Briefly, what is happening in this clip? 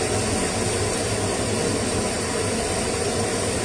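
Steady mechanical drone, a low hum under an even hiss, with a few faint clicks.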